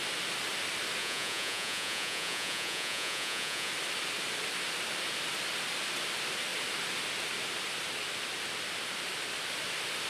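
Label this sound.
hiss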